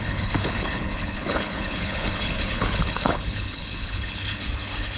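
Case 155 tractor's engine running steadily as it pulls a Cambridge roll, with faint irregular clicks.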